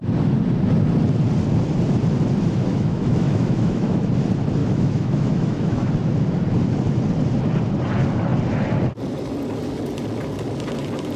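Loud, steady rush of wind and low rumble from the Ecotricity Greenbird wind-powered land yacht running at high speed under sail, with wind buffeting the microphone. It drops out briefly about nine seconds in and resumes slightly quieter.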